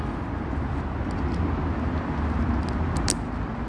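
Motorcycle helmet chin-strap ratchet buckle being fastened, giving a sharp snapping click about three seconds in, with a few fainter clicks before it, over steady outdoor background noise.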